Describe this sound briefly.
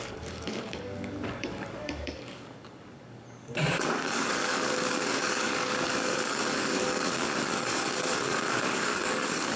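MIG (wire-feed) welding arc laying a continuous bead on a steel forwarder blade.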